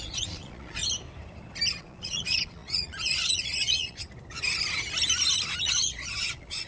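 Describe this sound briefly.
Flock of rainbow lorikeets screeching and chattering, with loud harsh squawks.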